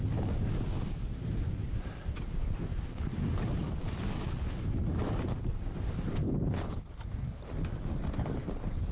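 Wind buffeting the microphone over the hiss and scrape of skis carving through snow on a fast downhill run, swelling in surges with the turns and dropping briefly about seven seconds in.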